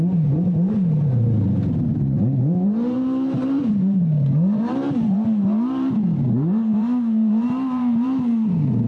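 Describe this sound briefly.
A Polaris RZR side-by-side running a swapped-in Yamaha Apex snowmobile four-cylinder engine, revving up and down over and over as it drives.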